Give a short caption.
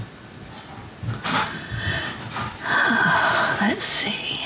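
Costume jewelry clinking and rattling as a hand sorts through a heap of metal chains, beads and earrings.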